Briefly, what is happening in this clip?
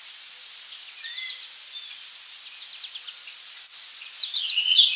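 Chickadees calling.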